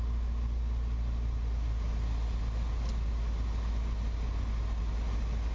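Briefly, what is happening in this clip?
Piper PA-28-140 Cherokee's four-cylinder Lycoming O-320 engine and propeller droning steadily in cruise, heard inside the cockpit.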